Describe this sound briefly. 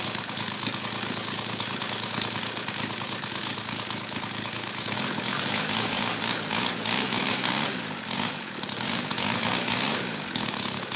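Kolm 150cc inline three-cylinder model-aircraft engine turning a propeller on its first run. It idles, runs unevenly with short throttle blips.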